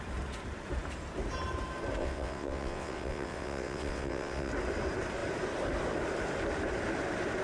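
Toronto Flexity streetcar running along its rails past the bridge sidewalk: a steady rumble with a faint high motor whine, growing louder toward the end. Wind buffets the microphone throughout.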